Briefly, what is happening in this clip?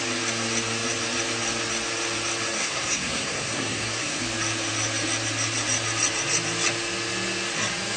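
A small power tool running steadily, its pitch shifting as it works, with a few sharp clicks.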